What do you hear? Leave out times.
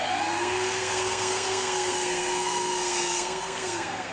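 Festool miter saw switched on with a click, its motor whining up to speed with the attached dust extractor running alongside, cutting through a plywood strip.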